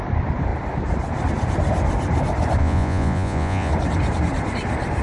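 Wind buffeting the microphone: a steady, low rushing noise.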